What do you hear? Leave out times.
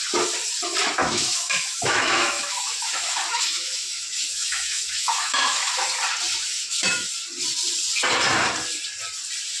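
Tap water running steadily into a kitchen sink while dishes are washed by hand.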